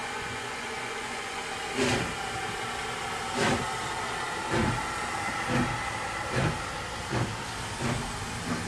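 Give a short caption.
Steam locomotives, LNWR Coal Tank No. 1054 with LMS Jubilee 45596, starting away.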